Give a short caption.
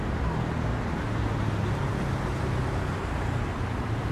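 Steady city road traffic noise: a continuous low rumble of car engines and tyres on the street.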